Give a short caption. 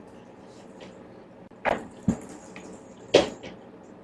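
Sharp clicking knocks on a hard surface.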